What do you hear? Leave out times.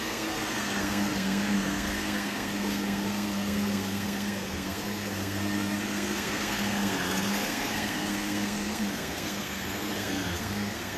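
Shark upright vacuum cleaner running on carpet: a steady motor hum under the rushing air of its suction as it is pushed over the pile.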